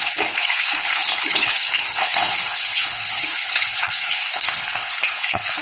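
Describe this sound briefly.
Onion frying in hot oil in a deep pan: a steady sizzle with scattered small pops and crackles.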